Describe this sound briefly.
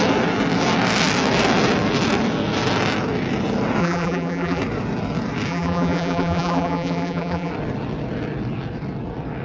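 Aircraft flying past.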